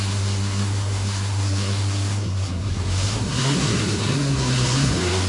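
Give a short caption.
Supercharged Hellcrate Hemi V8 of a 1955 Plymouth Savoy drag car, heard from inside the cabin.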